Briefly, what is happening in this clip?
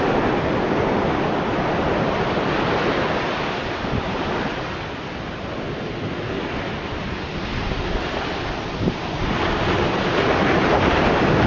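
Storm surf breaking on the beach at high tide, a steady rush that swells and eases in two long surges, with wind buffeting the microphone.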